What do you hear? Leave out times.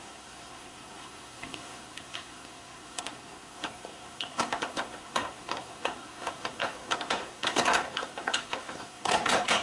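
Screws being turned into a new case fan through the steel rear panel of a computer case, with metal-on-metal handling.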